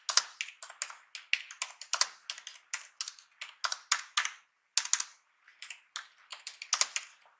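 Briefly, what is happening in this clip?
Typing on the Asus TUF FX506 laptop's keyboard: quick runs of key clicks.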